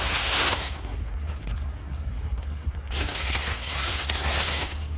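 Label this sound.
leaf rustling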